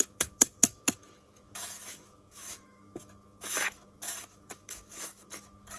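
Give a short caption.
Small steel trowel scraping and slapping wet concrete as it is spread.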